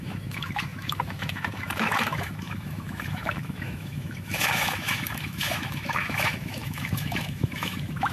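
Shallow river water splashing and dripping as a collapsible mesh fish trap is lifted and shaken in it. The splashes are short and irregular, with a sharper one about one and a half seconds in.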